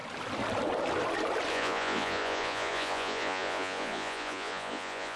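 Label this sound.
water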